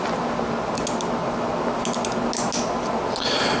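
A handful of light clicks and taps from small night-vision pod parts being handled and fitted by hand, over a faint steady hum.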